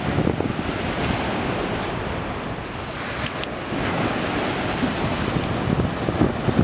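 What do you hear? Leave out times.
Sea surf breaking and washing up the shore, with wind buffeting the microphone in gusty low rumbles.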